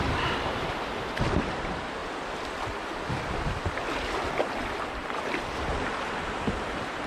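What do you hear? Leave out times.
Choppy river water washing and splashing around an inflatable raft, with a few short splashes.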